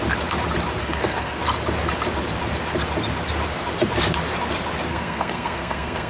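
Small clicks and scratches of steel piano wire and pliers being handled while the wire is bent into a hairspring spiral. Two sharper clicks come about a second and a half and about four seconds in.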